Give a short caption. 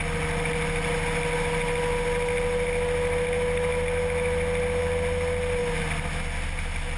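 Kolb ultralight aircraft's engine and propeller droning steadily in flight.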